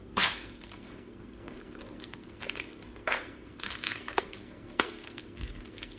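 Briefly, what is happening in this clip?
Thin plastic film and a clear plastic box crinkling and crackling as they are unwrapped and handled.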